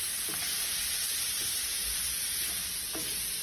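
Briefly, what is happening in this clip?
Chopped onions and bell peppers sizzling in oil in a pan on a gas grill, being fried soft, while a wooden spatula stirs them.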